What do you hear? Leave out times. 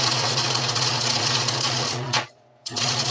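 Stick-welding arc burning a 7018 rod, woven back and forth up an angled joint: a steady crackling hiss over a low hum.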